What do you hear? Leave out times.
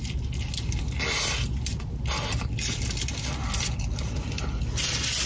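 Rustling and scraping of food packaging over a steady low rumble inside a parked car's cabin.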